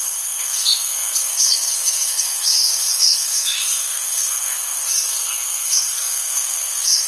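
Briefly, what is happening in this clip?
Insects ringing steadily at a high pitch.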